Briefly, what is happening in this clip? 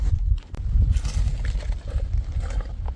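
Long-handled shovel digging into soil.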